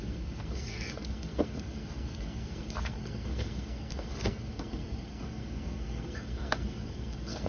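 Handling noise of a large hardcover book being opened and a loose photo print on its page being touched: a few soft, scattered taps and rustles over a steady low hum.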